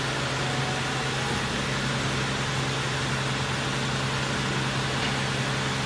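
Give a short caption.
Steady low machine-like hum over a constant even hiss, unchanging throughout; no birdsong stands out.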